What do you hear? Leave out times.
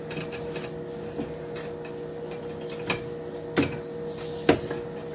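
Wooden spoon stirring thick milk-and-roux white sauce in a nonstick skillet, with about a dozen scattered knocks and scrapes of the spoon against the pan over a faint steady hum.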